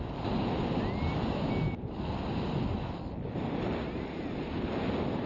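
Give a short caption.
Wind buffeting the microphone of a harness-mounted camera in paraglider flight, a loud, even rushing that swells and dips. Faint short high tones come through a few times.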